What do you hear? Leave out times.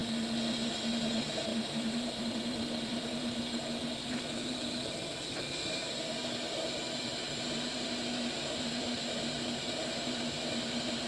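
A small electric motor, as in a jeweler's bench tool, running steadily with a hum.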